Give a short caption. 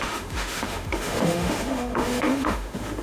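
Wooden spatula scraping and knocking against a frying pan in repeated strokes, stirring flour into bubbling melted butter to dissolve it without lumps.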